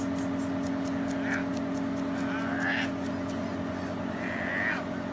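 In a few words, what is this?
puppy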